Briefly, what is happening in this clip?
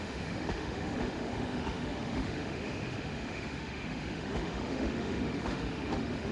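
Steam-hauled passenger coaches rolling past close by, their wheels clattering over the rail joints.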